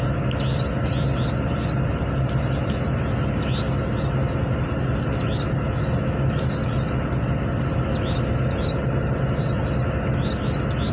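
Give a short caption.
Boat engine running steadily with a deep, even hum, heard from on board the boat.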